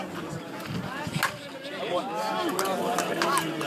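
A softball bat hitting a pitched softball: one sharp, loud crack about one and a half seconds in. Voices from the players and onlookers follow.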